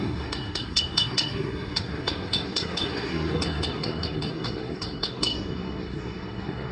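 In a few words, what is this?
engine cylinder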